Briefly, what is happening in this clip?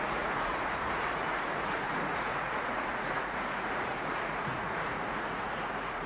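Snooker audience applauding steadily.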